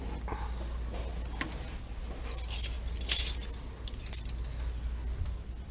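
Metal clothes hangers clinking and scraping on a rack as the garments are pushed along, in a few short jingles.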